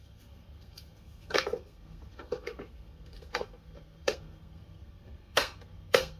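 Hard plastic clicks and knocks as a filter plate is pushed and seated into its holder in a Bosch GL-30 vacuum cleaner's body: about seven sharp clicks spread over several seconds, the last two among the loudest.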